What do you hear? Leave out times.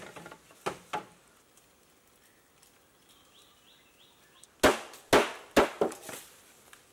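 A blade chopping into a green bamboo pole.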